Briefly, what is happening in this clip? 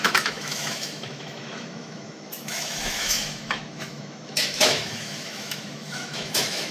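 Cable connectors and plastic chassis parts of a GE MAC 2000 ECG machine being handled during reassembly: scattered small clicks, rattles and knocks.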